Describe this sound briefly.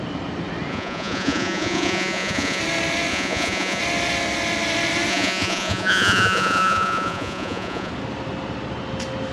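Locomotive-hauled freight train of acid tank wagons rolling past, a steady rumble of wheels on rail with a few sharp clicks.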